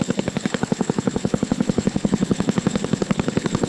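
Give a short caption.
CH-47 Chinook tandem-rotor helicopter hovering.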